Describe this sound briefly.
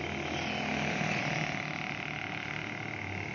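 Street ambience on a wet road.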